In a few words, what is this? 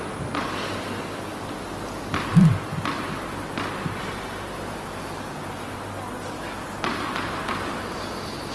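tennis ball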